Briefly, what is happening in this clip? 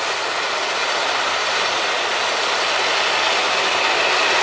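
John Deere 9620RX four-track tractor pulling a cultivator: its diesel engine runs under steady load with the noise of its rubber tracks, growing a little louder as it comes nearer.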